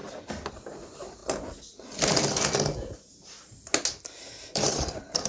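Cardboard jigsaw puzzle pieces clicking and sliding on a tabletop as they are picked up and set down, in irregular small taps and rustles.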